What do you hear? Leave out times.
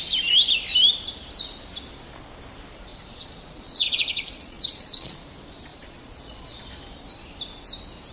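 Small birds chirping faintly: dense runs of short, high calls that rise and fall in waves.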